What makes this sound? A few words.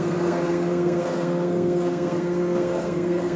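grinding machine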